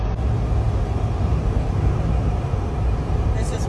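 Steady low rumble of road and engine noise inside the cabin of a car driving at highway speed.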